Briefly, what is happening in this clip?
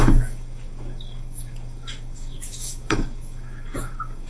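Scattered clicks and taps of a computer keyboard and mouse.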